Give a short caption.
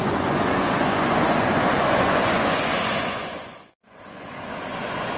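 Sea surf washing on a beach, a steady rush that swells and eases.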